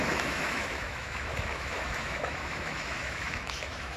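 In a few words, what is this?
water splashing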